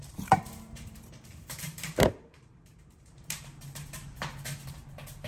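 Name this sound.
cooking utensils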